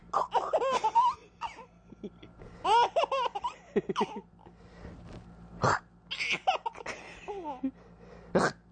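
A four-month-old baby laughing in about four bouts of high squealing laughs, each broken by sharp catches of breath.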